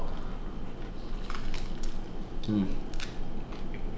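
Biting into and chewing a soft tortilla wrap, with small scattered clicks and crinkles, then an appreciative hummed "mmm" near the end.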